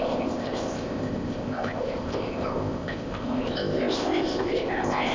Westminster Abbey Cloisters - 2017-06-22 Westminster Abbey Cloisters 2
This was recorded in the corridor leading to The College Garden. A liitle more noise due to it being an enclosed stone corridor. Zoom H2n.